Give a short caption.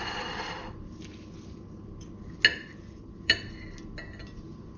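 Knife and fork on a ceramic plate while cutting an omelette: about six sharp clinks with a short ring.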